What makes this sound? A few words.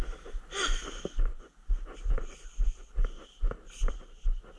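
footsteps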